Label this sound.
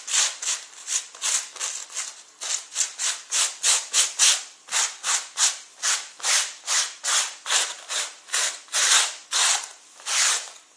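brush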